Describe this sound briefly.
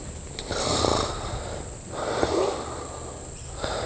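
A man snoring.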